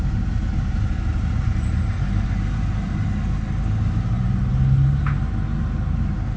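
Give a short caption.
Standing AVG Stadtbahn tram heard from the driver's cab, its onboard equipment running with a steady low rumble and a constant mid-pitched hum.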